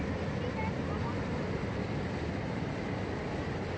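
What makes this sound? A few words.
river rapids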